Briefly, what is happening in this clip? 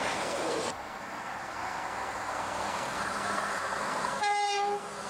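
A series of British passenger trains passing at speed through stations, several sounding their horns in short blasts, some of them two-tone.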